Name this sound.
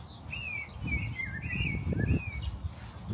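bird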